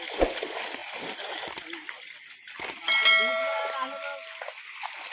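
Fish splashing and thrashing at the water's surface against a net, with two sharp slaps on the water, one near the start and one about two and a half seconds in. A bell-like chime rings for about a second and a half just after the second slap.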